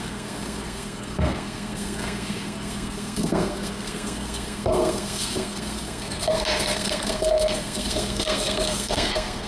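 Plastic soap-pouring jugs set down and knocked against the table three times, the last the loudest, then a utensil stirring and clicking inside a jug of soap batter, with a faint squeak of scraping plastic, over a low steady hum.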